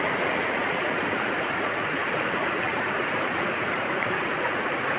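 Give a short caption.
Steady rushing of a wide, fast-flowing river, running evenly throughout.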